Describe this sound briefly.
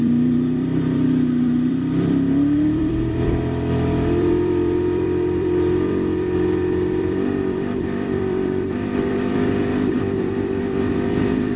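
Koenigsegg Regera's twin-turbo V8 hybrid powertrain under full-throttle acceleration from a standstill.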